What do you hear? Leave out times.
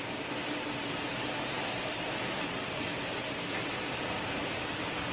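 Industrial tissue-paper production line running: a maxi-roll (JRT) and toilet-roll rewinder with its automatic log saw, making a loud, steady mechanical din with a constant hum underneath.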